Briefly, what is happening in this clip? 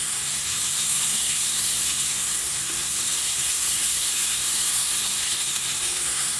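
Steady sizzling hiss from whole tomatoes, red onions and green chillies cooking in a steel pot over a gas flame.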